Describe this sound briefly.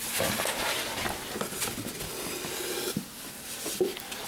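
Scattered knocks and rustling from a handheld camera moving and bumping about close to furniture, over a faint steady hum.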